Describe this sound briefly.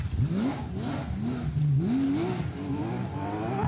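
Porsche 911 GT3 rally car's flat-six engine at full throttle, its note climbing steadily through the revs.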